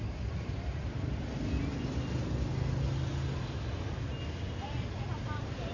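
Antique sewing machine stitching: a steady, fast, low clatter with no break.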